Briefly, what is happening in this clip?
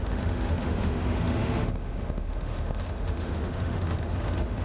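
Steady low rumble of an anchor-handling vessel's engines under a rushing noise of wind and breaking sea.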